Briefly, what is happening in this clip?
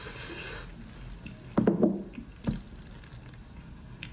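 Close-miked eating of braised pig trotters: sticky, wet mouth sounds of chewing and sucking on the gelatinous skin.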